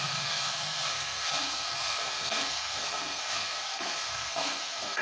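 Chopped onion, carrot and tomato frying in a steel pan as a spatula stirs them, a steady sizzle with a scrape about once a second. Near the end the spatula strikes the pan with one sharp, ringing clang.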